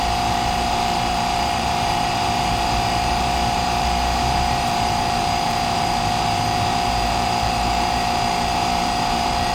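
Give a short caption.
The electric hydraulic pump of a concrete compression testing machine runs steadily with a constant whine as it drives the ram and the load on a concrete cylinder keeps rising.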